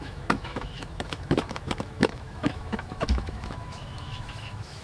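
A series of sharp, irregular clicks and light knocks over a low rumble.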